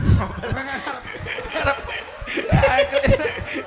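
People laughing and chuckling in short bursts, with a few low thumps.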